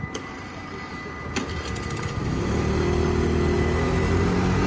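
A motor scooter's small engine grows louder as it moves off, becoming the loudest sound from about halfway through. Before that a steady high tone sounds and then stops, with two sharp clicks and a quick run of ticks.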